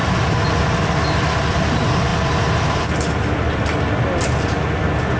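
A steady low mechanical rumble of shop-kitchen machinery. From about two and a half seconds in it is joined by a few light metal clicks from tongs lifting fried chicken off a steel draining rack into a bowl.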